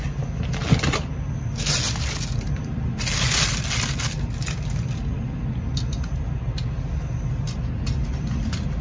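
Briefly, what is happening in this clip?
Plastic and packaging rustling and crinkling as items are handled and packed into a cardboard box.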